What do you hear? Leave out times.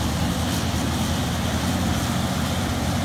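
Terex RH170 mining shovel's engine and hydraulics running steadily under load as it digs and swings.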